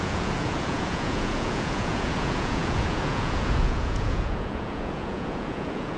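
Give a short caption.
Ocean surf washing on a sandy beach, heard as a steady rushing noise, with wind buffeting the microphone.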